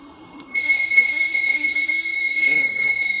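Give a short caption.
HP BL460c G6 blade server's system beeper sounding long, steady, high-pitched beeps.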